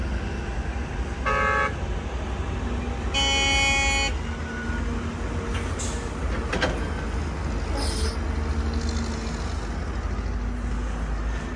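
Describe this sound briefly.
Kobelco SK250 hydraulic excavator's diesel engine running steadily under load while digging and swinging.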